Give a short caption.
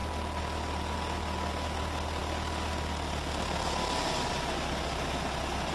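Diamond HK36 Super Dimona motor glider's piston engine and propeller running with a steady drone.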